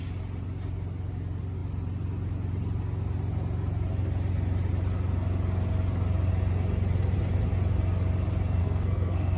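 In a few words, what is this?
truck engine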